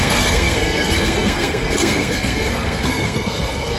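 A train passing close by over the level crossing. Its wheels knock sharply over the rail joints a few times, over a steady rumble with a faint high tone running through it.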